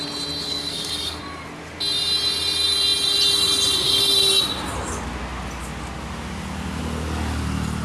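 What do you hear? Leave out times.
A run of short shrill calls.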